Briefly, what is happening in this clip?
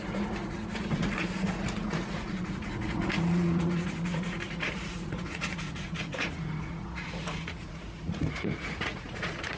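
Sheets of kraft paper and a wooden strip handled on a workbench.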